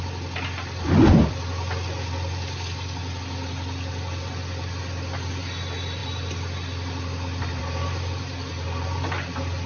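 JCB 3DX backhoe loader's diesel engine running steadily while the backhoe arm digs and lifts a bucket of mud. About a second in there is a brief, loud burst of noise over the engine.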